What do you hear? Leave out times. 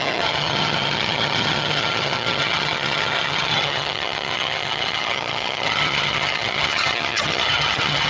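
TYM 754 tractor's diesel engine running while its front-loader grapple lifts and carries a large log; the engine note and level shift abruptly several times.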